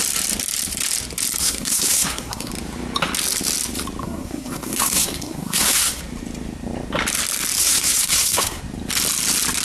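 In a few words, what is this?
dragonfly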